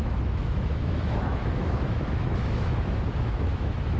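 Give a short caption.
Steady wind noise buffeting the GoPro's microphone on a moving car, over a constant low road rumble.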